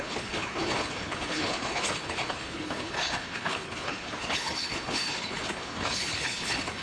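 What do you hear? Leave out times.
Loaded pulpwood cars of a freight train rolling past at close range: a continuous clatter of steel wheels over the rail joints, with a few brief high-pitched wheel squeals.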